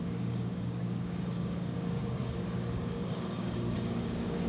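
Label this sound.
machine hum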